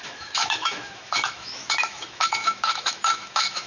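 Metal fork clinking and scraping against an opened tin can, about a dozen sharp taps, several with a short metallic ring, as food is worked out of the can.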